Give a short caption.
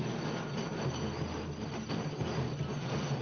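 The wheels of a heavy wooden river-boat festival float rumbling and grinding on stone paving as a team of bearers runs it around, with a continuous, loud rolling noise.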